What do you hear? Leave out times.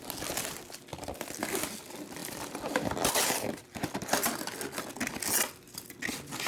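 A cardboard box of trading cards being torn open by hand. Repeated bursts of cardboard tearing and plastic wrap crinkling, with small taps as the foil packs are pulled out and stacked.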